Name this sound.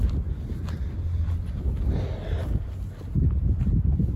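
door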